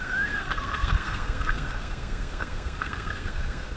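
Water gurgling and lapping around a swamped, half-sunk cabin boat as it fills and settles, with small irregular splashes and clicks. About half a second in, a short whistly call rises and falls.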